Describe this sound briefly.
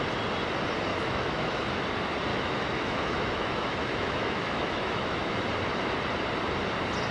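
Steady, unbroken rush of a mountain river, an even wash of flowing water.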